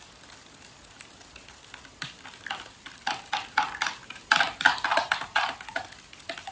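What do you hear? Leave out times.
A metal spoon beats raw eggs in a plastic bowl, with quick clicking taps and scrapes against the bowl.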